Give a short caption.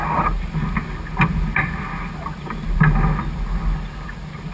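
Water sloshing along a small sailboat's hull under sail, with wind on the microphone and a few short knocks from the boat and its rigging.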